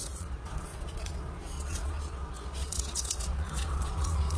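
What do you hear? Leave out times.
Foil wrapper of a Cadbury Daim mini egg being peeled off by hand: faint crinkling and tearing made of many small irregular crackles.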